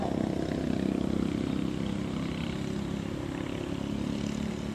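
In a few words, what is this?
boat engine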